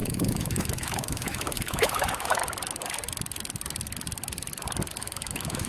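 Wind buffeting the microphone aboard a small sailing kayak on open water, with a few light knocks.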